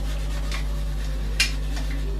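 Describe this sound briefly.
Hands working small wooden parts on a workbench: light rubbing with a few short clicks and scrapes.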